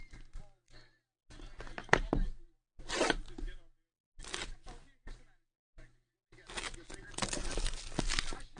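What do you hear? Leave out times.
Plastic wrapping being torn and crinkled off a sealed box of Pro Set Power basketball cards, in separate ripping bursts.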